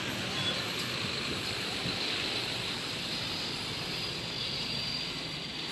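Loud, steady street noise with a thin, high whine running through it that drops slightly near the end.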